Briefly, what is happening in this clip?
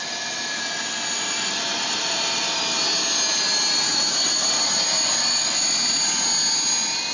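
Syma S33 coaxial RC helicopter flying: the electric motors and rotors make a whine whose pitch wavers up and down with the throttle.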